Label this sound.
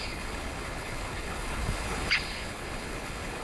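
woodpecker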